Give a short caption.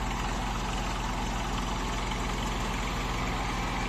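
Three-cylinder diesel tractor engines of a Swaraj 855 FE and a John Deere 5310 running at a steady speed, a low, even pulsing note with no revving.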